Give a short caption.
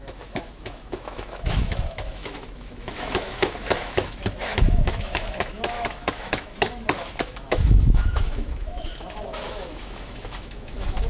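Coarse sand being scooped and spread by hand over the soil in a large plant pot: scattered gritty scrapes and crackles.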